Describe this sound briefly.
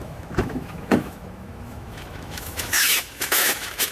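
A car door being opened and handled.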